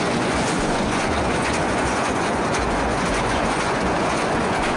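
Small open-sided tourist toy train's carriages rolling past close by, their wheels rattling steadily on the track.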